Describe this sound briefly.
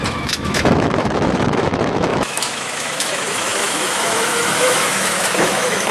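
A crowd shouting as people scatter.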